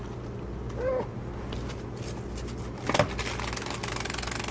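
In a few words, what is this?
cat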